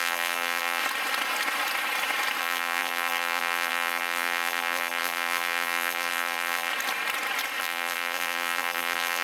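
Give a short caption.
Audience applauding steadily.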